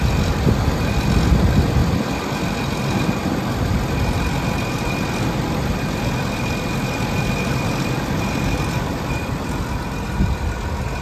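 1987 Jaguar XJ6's fuel-injected inline-six idling smoothly with the bonnet open, still cold shortly after a cold start. A faint high whine comes and goes over the steady running.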